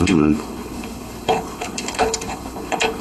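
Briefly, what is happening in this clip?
Irregular small clicks and ticks of fingers working a wire connector onto the terminal of an illuminated rocker switch, with handling noise of the handheld camera.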